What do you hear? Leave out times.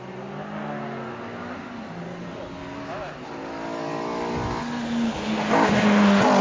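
Competition car engines driven hard at full throttle.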